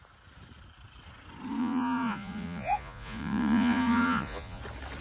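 Cattle mooing: two long moos one after the other, and a third beginning near the end, with a short rising squeak between the first two.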